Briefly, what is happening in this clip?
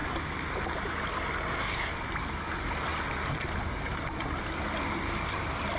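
Steady rain falling on a flooded street, with muddy rainwater running along the curb gutter, over a low rumble.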